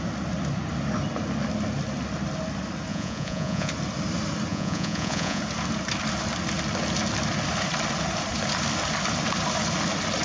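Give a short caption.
Kobelco SK200 hydraulic excavator's diesel engine running steadily under working load, a loud continuous drone.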